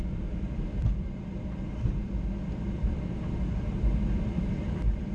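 Steady low rumble inside the cabin of a Boeing 737-800 rolling on the ground after landing, with a few light knocks about a second in and again near the end.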